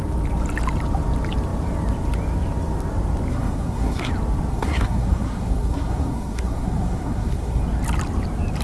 Aizier, France - Seine river
Recordinf of the very small waves of the Seine river in Aizier, in a bucolic place.
22 July 2016